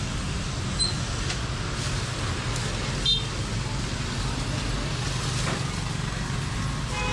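Street traffic: a steady rumble of passing motor vehicles, with one brief high beep about three seconds in.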